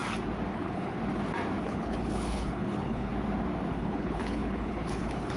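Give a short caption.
Plastic-wrapped snack bars being handled and taken out of a cardboard box: wrappers crinkling and rustling, with light knocks as bars are set down.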